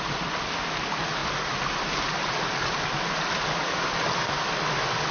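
A small woodland waterfall cascading down a rocky stream bed into a pool: falling water running steadily.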